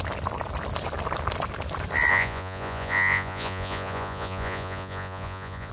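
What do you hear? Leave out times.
Fish curry bubbling and sizzling in a kadai: a steady crackle of small pops.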